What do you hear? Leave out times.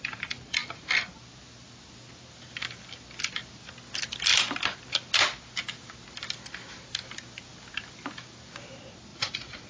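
Scattered plastic clicks and clacks of a rubber-band LEGO bolt-action pistol being handled and its mechanism worked.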